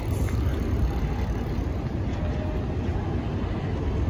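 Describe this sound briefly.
Steady low rumble of slow city traffic, cars crawling and idling in a queue.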